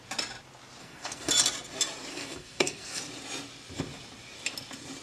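Wire whisk stirring in a small metal saucepan of melting shea butter and coconut oil, with irregular clinks and scrapes against the pan.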